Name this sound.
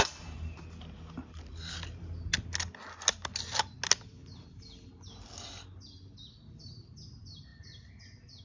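air rifle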